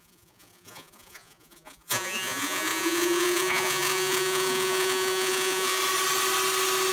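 Electric hand mixer on its stand switched on about two seconds in: the motor whine rises in pitch for about a second as it spins up, then runs steadily while beating cake batter. A few faint knocks before it starts, and one sharp click shortly after.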